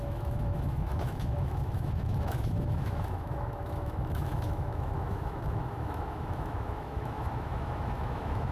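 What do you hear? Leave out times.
Moving vehicle running steadily: a continuous low rumble with a faint, steady whine above it and a few light clicks and knocks.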